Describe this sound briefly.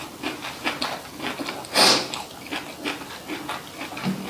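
Close-miked eating of balut (boiled duck egg) in chili sauce: wet chewing, lip smacks and slurps.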